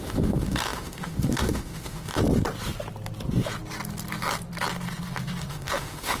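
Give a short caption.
Black plastic bubble-wrap packaging being slit with a utility knife and pulled open by hand: plastic crinkling and tearing, with many short, sharp cracks at irregular intervals.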